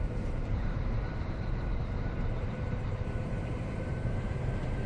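Scania R420 truck's straight-six diesel engine running steadily on the move, heard from inside the cab, with road and tyre noise and a faint steady whine.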